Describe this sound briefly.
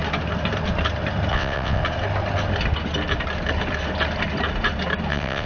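John Deere 6930 tractor's six-cylinder diesel engine running steadily under load as it pulls a 4 m Unia Mars cultivator. The cultivator's tines and crumbler rollers rattle and scrape through the soil close by.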